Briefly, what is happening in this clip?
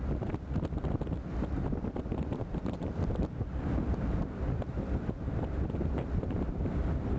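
Steady wind buffeting the microphone aboard a boat under way, a dense low rumble with the boat's own running and the water beneath it.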